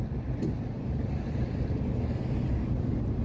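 Wind buffeting a phone's microphone: a steady low rumble.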